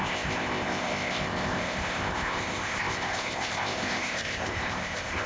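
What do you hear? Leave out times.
South Western Railway electric multiple unit rolling along the platform: a steady rumble of wheels on the rails.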